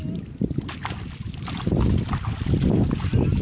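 Splashing in shallow river water, with wind rumbling on the microphone; the splashing gets louder about halfway through.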